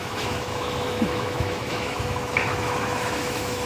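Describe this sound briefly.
Wooden spatula stirring and scraping chicken pieces through a thick yogurt sauce simmering in a pan, in quiet irregular strokes. A steady faint hum runs underneath.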